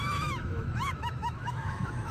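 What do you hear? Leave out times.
Several roller coaster riders screaming together in long, held, overlapping screams.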